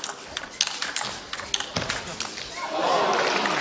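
Table tennis ball being struck back and forth in a rally: a run of sharp clicks off bats and table, some with a duller knock. Near the end a crowd murmurs in the hall.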